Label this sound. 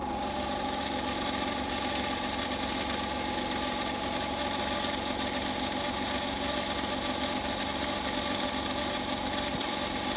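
paint sprayer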